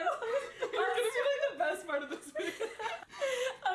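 A woman laughing hard, in near-continuous bursts, with snatches of speech mixed in.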